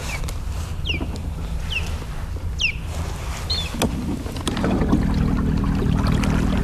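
Light water lapping around a kayak, with a few faint, high, falling chirps, a single sharp click about three and a half seconds in, and a low steady hum that starts about four seconds in.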